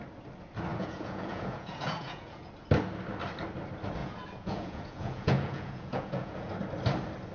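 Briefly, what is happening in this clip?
Recyclables clattering into the hopper of a McNeilus rear-loader recycling truck as plastic carts are tipped in by hand. Several sharp bangs of the carts knocking against the hopper.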